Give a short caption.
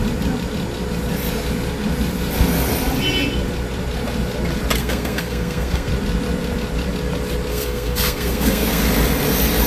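Small handling noises of wires and a circuit board on a workbench, with a couple of sharp clicks, over a steady hum.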